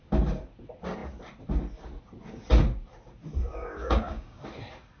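Heavy video projector being shoved and settled into a wall recess: a series of about six knocks and thumps, the loudest a little over halfway through.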